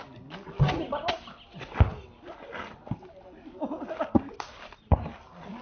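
Four dull thuds spaced irregularly, among faint, scattered voices.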